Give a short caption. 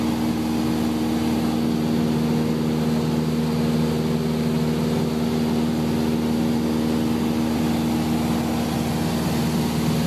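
Light aircraft's piston engine and propeller heard from inside the cockpit: a steady, loud drone with a low hum of several tones over a rushing hiss.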